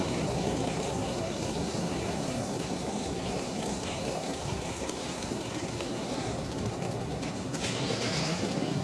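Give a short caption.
City bicycle rolling along an asphalt lane.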